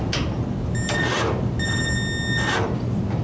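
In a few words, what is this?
drill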